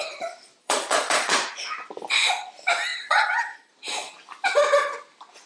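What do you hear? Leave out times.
A kitchen utensil clattering and scraping against a mixing bowl in an irregular run of knocks and clinks as ingredients are stirred together.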